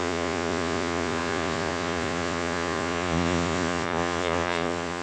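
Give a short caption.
Aljon 580 scrap-car baler's engine and hydraulics running steadily with a constant hum.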